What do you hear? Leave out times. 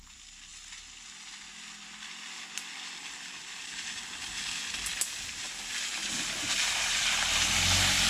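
Chevrolet Prisma 1.4's four-cylinder engine running.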